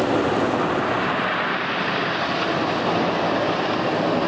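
A fixed-wing aircraft's engine noise, loud and steady, with no clear pitch.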